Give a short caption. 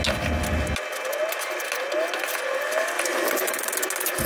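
A wooden spoon scraping and knocking against a ceramic bowl as butter is worked into flour and sugar.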